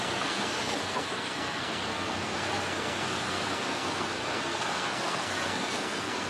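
Boat engine running with a steady low drone under rushing, splashing sea water churned up alongside the hull.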